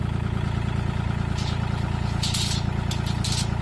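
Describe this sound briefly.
Kubota L2501 compact tractor's three-cylinder diesel engine idling steadily, with a few sharp clicks and one knock over it.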